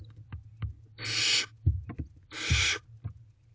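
Barn owl owlets giving hissing calls, three rasping hisses about a second and a half apart, with short knocks and scratches from the birds moving about on the nest box floor.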